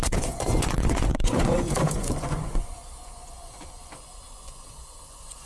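A car crash: a loud crunching impact with scraping and rattling metal for about two and a half seconds, then a sudden drop to steady road noise.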